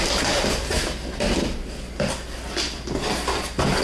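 A cardboard shipping box being opened by hand: faint scrapes and a few light taps as the flaps are folded back and handled.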